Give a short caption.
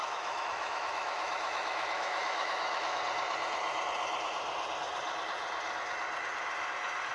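HO scale model freight train rolling past on the layout.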